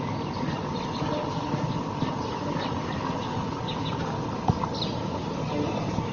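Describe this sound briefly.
Outdoor ambience: a steady hiss and hum, with faint short high chirps scattered through it and a few soft clicks.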